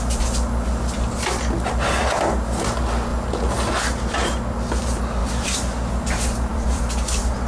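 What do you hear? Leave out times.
Scattered light taps and knocks over a steady low hum.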